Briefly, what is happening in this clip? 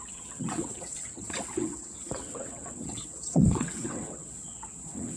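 Water splashing and trickling around a canoe moving through the water, with scattered knocks.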